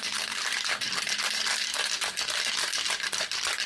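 Ice cubes rattling rapidly and steadily inside a metal cocktail shaker shaken hard by hand, chilling the drink.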